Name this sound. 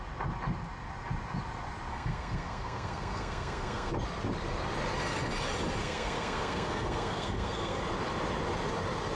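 train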